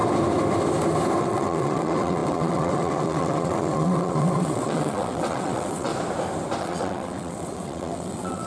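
Keihan Ishiyama-Sakamoto Line electric train running on street-level track, the sound growing quieter from about halfway through as the train moves away.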